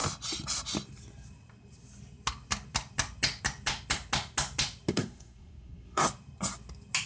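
A lotion bottle being worked by hand to get the lotion out: a quick, even run of about a dozen clicks, about four a second, then a few louder knocks near the end.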